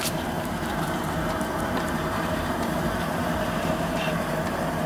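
Propane crawfish-boil burner running steadily at full heat under a pot at a rolling boil, a low even rumble. A couple of sharp metal clinks near the start as the aluminium basket of crawfish goes into the pot.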